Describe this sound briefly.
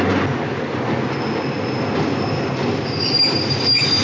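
New York City subway car running on the rails: a steady rumble of wheels on track.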